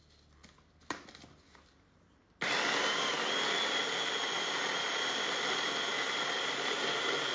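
Bosch hand blender with its chopper bowl attachment switched on about two and a half seconds in, its motor running steadily with a high whine as it chops a cocoa mixture. A small knock of the blender being seated on the bowl comes about half a second in.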